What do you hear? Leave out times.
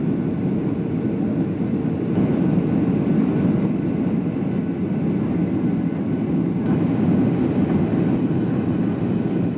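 Steady cabin noise inside a Boeing 737-800 as it descends: the dull rush of airflow and its CFM56 engines.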